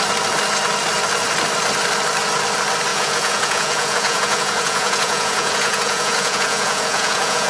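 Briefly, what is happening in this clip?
Kubota KL270 half-track tractor's diesel engine running steadily under load as it drives a Kobashi levee-forming machine along a paddy edge, the implement shaping a mud levee.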